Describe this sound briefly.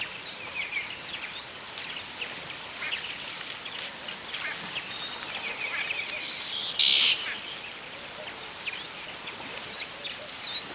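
Wild birds chirping and calling, many short high chirps and twitters.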